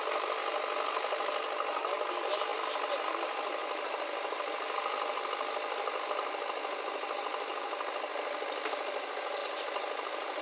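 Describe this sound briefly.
Diesel engine of a JCB 3DX backhoe loader running steadily under hydraulic load while its backhoe arm digs and swings earth into a tractor trolley, with a rattle.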